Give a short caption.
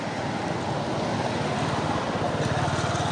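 Road traffic.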